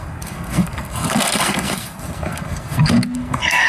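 An old box being opened and handled: a click, a rustling scrape about a second in, and a sharp knock near the end.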